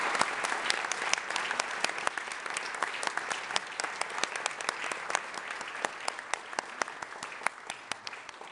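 Audience applauding, dense at first and slowly dying away to a few scattered claps near the end.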